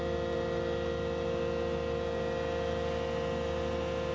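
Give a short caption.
A fishing boat's onboard diesel machinery running steadily: a loud, even drone with a strong whining tone over it.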